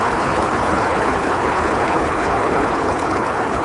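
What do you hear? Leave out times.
Airbus A320 jet engines, a loud steady rushing noise as the airliner passes low over the runway and goes around.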